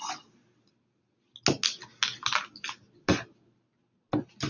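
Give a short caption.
Pens clicking and knocking against each other as they are put into a felt pouch.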